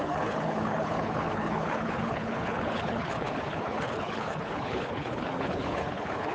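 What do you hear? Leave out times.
Jet ski engine running under way.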